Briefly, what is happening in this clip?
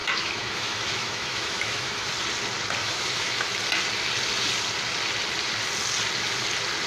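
Sliced onions sizzling in hot oil in a stainless steel frying pan, being stirred with a spatula that clicks and scrapes against the pan a few times.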